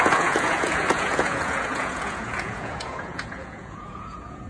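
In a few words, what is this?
applause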